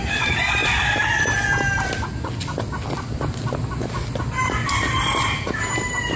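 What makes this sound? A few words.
rooster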